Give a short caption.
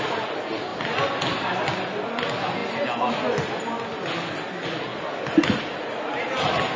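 Basketballs bouncing on the hardwood floor of a large sports hall as wheelchair basketball players warm up, irregular thuds over indistinct background voices.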